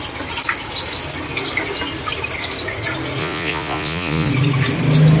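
A moustached parakeet bathing in a stainless-steel pot of water: small splashes and drips as it dips into the water. A low hum grows over the last second or two.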